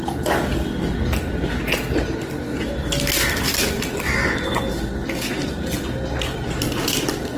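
A person chewing and biting food close to the microphone, with many short crisp crunching clicks; the loudest crunches come about three seconds in.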